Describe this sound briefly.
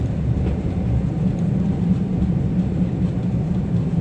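Suburban passenger train running, heard from inside the carriage: a steady deep rumble of the wheels on the rails.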